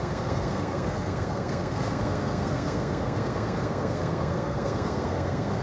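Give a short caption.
Engines and machinery of a 72 m offshore supply vessel running steadily as she moves slowly astern close by: an even, low running noise with a faint steady whine over it.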